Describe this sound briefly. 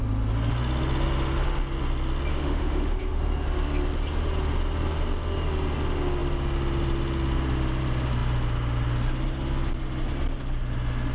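Case 580 Super K backhoe's four-cylinder diesel engine running under load, heard from inside the cab. Its pitch rises and falls several times as the loader works the snow, with a few sharp knocks along the way.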